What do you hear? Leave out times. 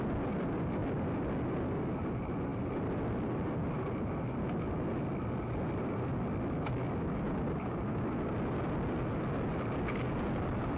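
Wind rushing over the microphone of a camera riding on a moving bicycle, a loud steady rumble mixed with tyre and road noise, with occasional faint clicks.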